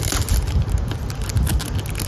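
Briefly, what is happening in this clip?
Clear cellophane wrapping on a perfume box crinkling and tearing as it is picked open and peeled off by hand, a steady run of sharp crackles.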